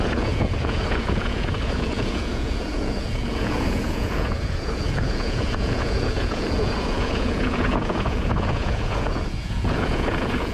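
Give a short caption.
Wind buffeting an action camera's microphone and mountain bike tyres rolling fast over a dirt and gravel trail, a steady loud rush with a few brief lulls.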